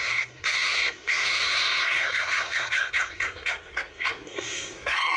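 Fledgling corvid begging while being fed: harsh, raspy calls, a few long ones and then a quick run of short ones. About four and a half seconds in they stop and a long, steady, high-pitched note begins.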